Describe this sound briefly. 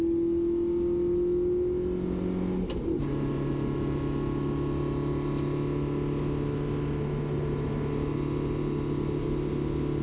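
Renault Clio 172's 2.0-litre four-cylinder engine heard on board at full throttle.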